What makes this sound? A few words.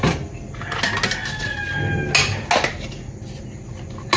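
rooster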